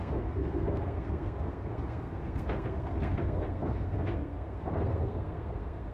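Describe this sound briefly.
Shonan Monorail car running along its overhead rail, heard from inside the front car: a steady rumble and rattle.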